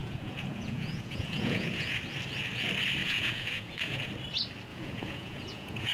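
Birds chirping and calling in the background, with a couple of sharp clicks about three and a half and five and a half seconds in.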